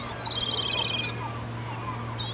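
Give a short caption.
Birds calling.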